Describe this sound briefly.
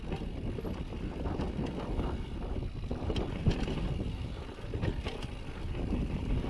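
Downhill mountain bike riding over a loose dirt trail: the tyres rumble over dirt and rocks and the bike rattles and clicks over the bumps, with some wind on the microphone.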